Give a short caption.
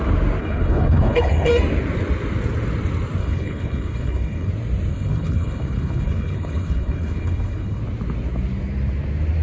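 Road traffic passing close by.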